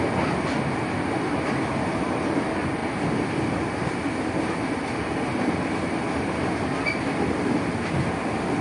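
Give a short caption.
Running noise inside a 205 series electric multiple unit motor car (MoHa 205) at speed: a steady rumble of wheels on rail and the traction motors, with a faint high whine running through it.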